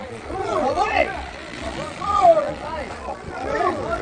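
Several people talking and calling out over one another, with a low steady rumble underneath.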